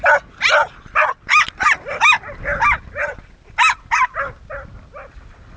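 Border collie-type dog barking excitedly, about a dozen high, sharp barks in quick succession over some five seconds.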